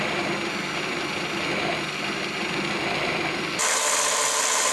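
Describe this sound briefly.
A few clicks and knocks.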